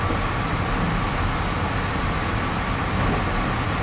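Steady background noise: an even hiss over a low rumble, with a faint high steady hum.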